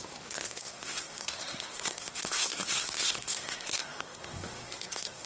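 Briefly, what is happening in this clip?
Shallots being peeled by hand with a small knife: the papery skins tear and crackle with scattered soft clicks.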